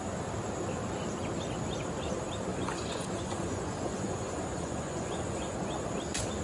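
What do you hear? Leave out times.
Long-handled digging hoe striking into damp soil.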